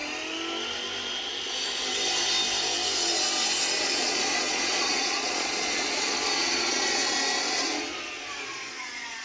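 Cordless chop saw cutting through a brick: the motor starts suddenly and runs with a steady, loud whine while the disc grinds through the brick. About seven and a half seconds in it is let go and the blade spins down, its whine falling in pitch.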